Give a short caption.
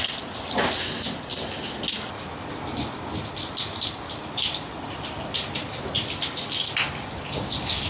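Water splashing and dripping onto the soil of a freshly repotted bonsai, as irregular spattering ticks.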